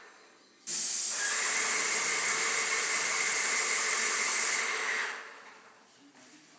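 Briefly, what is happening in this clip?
Paint spray gun hissing in three trigger pulls.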